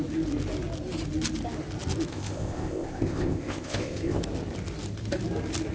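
A plastic 7x7 speedcube being turned quickly by hand gives an irregular run of light clicks and clacks. A low, wavering background sound runs underneath.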